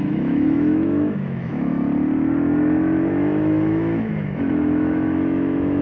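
Shineray Jet 50cc scooter engine pulling away and accelerating. Its pitch climbs, drops briefly about a second in, climbs again, dips once more just past halfway, then holds steady at cruising speed.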